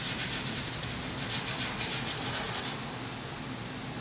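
Bristle brush stroking oil paint onto the painting: a quick run of short, scratchy strokes, several a second, that stops about three seconds in.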